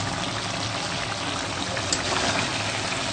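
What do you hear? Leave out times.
Watery potato-curry gravy boiling steadily in an iron karahi as its water cooks off.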